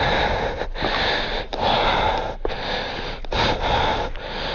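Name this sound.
breathing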